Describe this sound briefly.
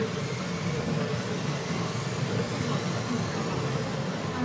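Kyosho Mini-Z electric RC cars running laps: a steady hiss of small motors and tyres, with faint rising and falling motor whines as the cars speed up and slow down.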